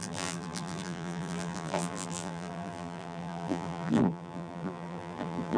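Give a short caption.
A 2010 Dodge Challenger R/T's hood being released and raised: scattered clicks and rattles.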